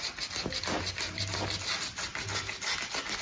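A sharp knife blade cutting into rigid foam board, a faint, irregular scratching and rubbing as the blade is worked along an angled V-groove.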